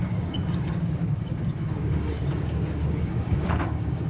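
Steady low engine rumble of a jeepney, heard from inside its passenger cabin.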